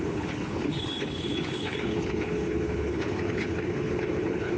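Manitou backhoe loader's diesel engine running steadily as it works its boom, with a few light knocks over the drone.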